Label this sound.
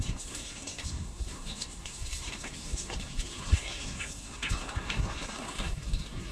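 knife chopping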